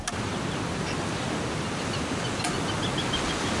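Steady background noise of outdoor ambience, like a distant hum of traffic, with a sharp click a little past halfway and a few faint high chirps just after it.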